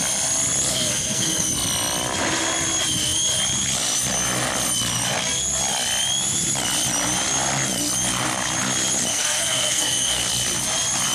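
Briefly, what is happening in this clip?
Avant Aurora 90 electric RC helicopter flying hard aerobatics, its electric drivetrain giving a high whine that wavers up and down in pitch as the power changes.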